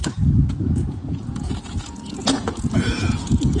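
Two beer cans being shotgunned: a sharp pop as a can is cracked open, a couple of seconds of fast gulping, then a thunk about two and a half seconds in as an emptied can hits the ground. The thunk sounds like there is still beer left in the can.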